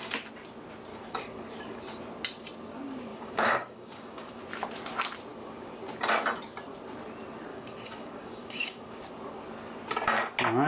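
A table knife clinking and scraping against a plate while butter is spread onto a baked potato. The sharp clicks come at scattered intervals, with one louder knock about three and a half seconds in and a quick clatter near the end.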